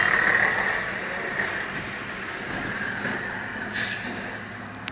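Steady engine and road noise heard from inside a moving vehicle's cabin. A short, loud hiss comes about four seconds in, and a small click near the end.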